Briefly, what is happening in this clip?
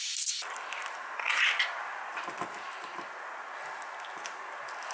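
A metal spoon clinks sharply a few times against a plate.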